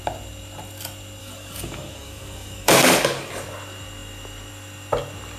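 Light clicks of a knife poking among garlic cloves in a plastic food-chopper bowl, then a single loud clatter about halfway through and a smaller knock near the end, over a steady electrical hum.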